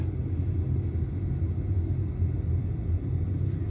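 Oil-fired boiler's burner running with a steady low hum.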